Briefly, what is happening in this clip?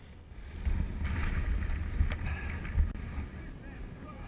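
Wind buffeting the camera microphone in an uneven low rumble, with a few soft thumps as the paraglider touches down on the snow.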